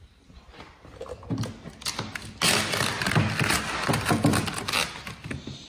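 Vinyl wrap film crackling and rustling as it is pulled and stretched by hand over a car's rear quarter panel, with a loud burst of dense crackles from about two and a half seconds in to just past five.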